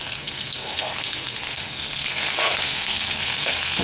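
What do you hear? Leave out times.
Sliced onions sizzling in hot oil in a kadai, with a spatula scraping and clicking against the pan as they are stirred.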